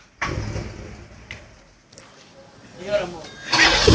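1990 Cadillac Fleetwood's V8 heard through a noisy exhaust. A short burst of engine sound about half a second in dies away, then it goes nearly quiet until a loud surge of engine sound near the end.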